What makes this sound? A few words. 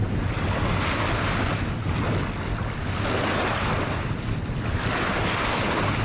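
waves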